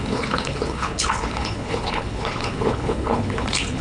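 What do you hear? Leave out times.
Close-miked eating sounds: wet chewing and lip-smacking clicks of someone eating spicy seblak soup with meatballs and noodles. Three louder, drawn-out slurps stand out along the way.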